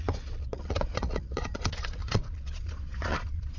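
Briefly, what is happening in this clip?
Metal clinks, knocks and scrapes of a transom wheel leg and its locking pin being handled and slotted into the boat's transom bracket, with footsteps crunching on gravel.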